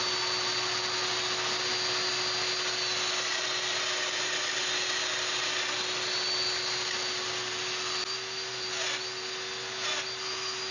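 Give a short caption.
Festool Domino joiner running with a steady high whine and low hum as it cuts mortises in wood.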